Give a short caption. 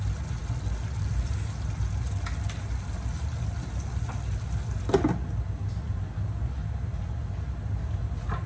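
A pot of water boiling on a lit gas stove makes a steady low rumble.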